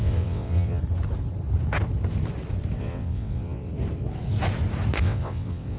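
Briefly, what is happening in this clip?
Rural outdoor ambience.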